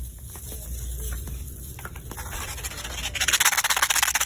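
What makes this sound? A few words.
handling noise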